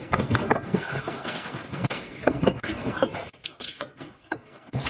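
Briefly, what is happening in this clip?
Kitchen items handled at a sink: ceramic bowls and a spoon set down on a roll-up dish drying rack.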